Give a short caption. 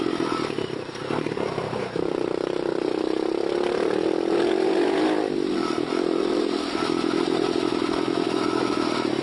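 Small motorcycle engine running under way.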